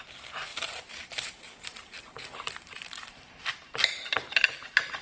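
A knife cutting through a crispy crust of pressed fries and melted cheese: a run of small crackling crunches, louder and more frequent from about three and a half seconds in.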